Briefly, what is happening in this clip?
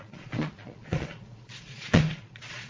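Cardboard shipping boxes set down one after another on a wooden desktop: four dull thumps.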